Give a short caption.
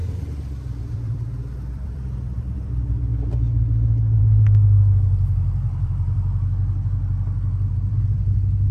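Toyota Celsior's 4.3-litre V8 starting: a brief crank.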